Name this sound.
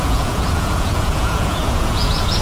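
outdoor ambience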